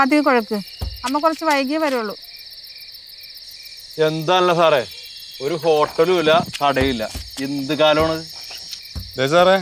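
Steady high-pitched chorus of crickets, with voices talking over it in several short bursts.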